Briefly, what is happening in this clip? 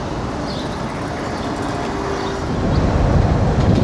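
Diesel freight train at a grade crossing: a rumble builds as it approaches.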